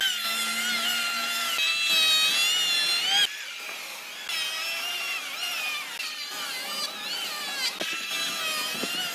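Electric hand planer whining as it shaves a jackfruit-wood log column, its pitch wavering as the blades bite. The level drops suddenly about three and a half seconds in.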